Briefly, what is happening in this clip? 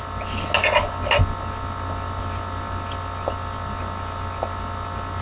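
Someone eating mac and cheese from a bowl.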